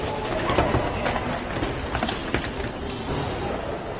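Irregular footsteps and the knocking and jostling of sports equipment bags being carried, over faint background voices.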